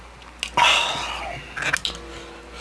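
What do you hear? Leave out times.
Close-up eating sounds: drinking and chewing.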